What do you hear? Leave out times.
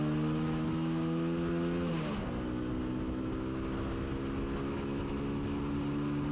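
United US 100 motorcycle's 100cc single-cylinder four-stroke engine running at steady low revs with wind noise.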